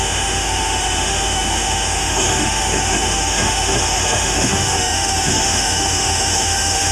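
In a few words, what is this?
metal lathe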